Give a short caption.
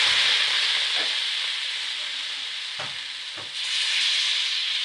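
Batter sizzling on a hot oiled iron griddle.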